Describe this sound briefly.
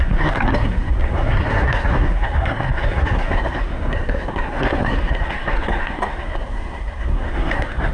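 Mountain bike descending a rocky dirt singletrack: wind buffeting the microphone as a low rumble, tyres rolling over dirt and stones, and frequent sharp clicks and knocks as the bike rattles over the rough ground.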